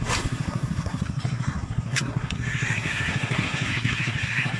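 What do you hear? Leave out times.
A steady low, rapidly pulsing engine-like drone, of the kind a boat motor makes.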